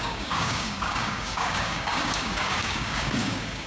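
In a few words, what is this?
horse hooves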